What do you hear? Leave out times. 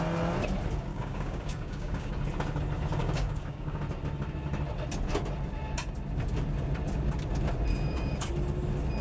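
Rally car engine heard from inside the cabin, revving hard and rising and falling in pitch with gear changes and lifts on a gravel stage, with sharp clicks of gravel striking the car.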